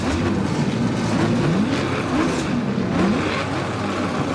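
Racing engines revving over and over, the pitch climbing and dropping back several times, over a steady low engine hum.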